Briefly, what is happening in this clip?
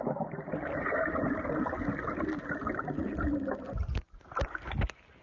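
Water heard through an action camera's microphone while it is under water: a loud, muffled wash of water noise.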